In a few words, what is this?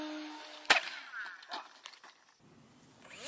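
model airplane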